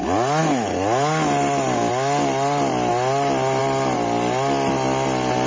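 Petrol two-stroke chainsaw revved up and down a couple of times, then held at high revs from about one and a half seconds in while cutting into a beech trunk, its pitch dipping slightly under load.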